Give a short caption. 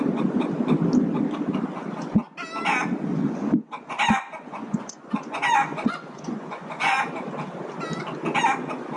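A bird calling repeatedly.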